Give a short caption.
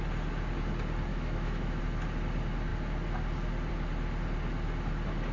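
Diesel engine of a hydraulic excavator running at a steady pitch, a continuous drone without change in speed.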